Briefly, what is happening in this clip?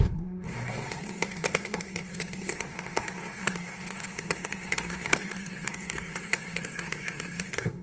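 Stick-welding arc crackling and sputtering as a Post Alloy 301 dissimilar-metal electrode joins mild steel square rod to cast iron. The arc stops briefly a few times between passes, over a steady hum.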